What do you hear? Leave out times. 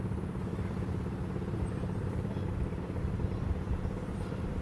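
A steady low mechanical hum with several held low tones over a rumbling background, and faint distant voices.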